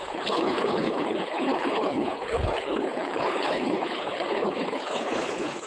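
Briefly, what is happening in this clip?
Continuous water sloshing and splashing as legs push steadily through thigh-deep floodwater while wading.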